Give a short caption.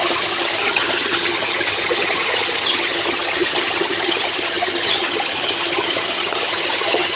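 Small, shallow forest stream trickling steadily over a little spill into a pool.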